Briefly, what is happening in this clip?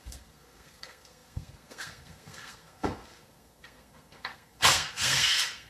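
Scattered knocks and clatter from hand work with tools and lumber.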